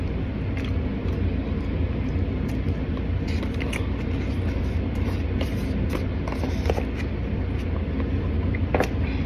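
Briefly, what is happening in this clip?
Plastic spoon scraping and tapping inside a clear plastic clamshell container, with soft chewing: scattered small clicks and scrapes over a steady low hum.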